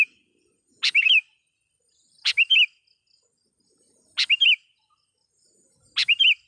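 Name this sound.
bulbul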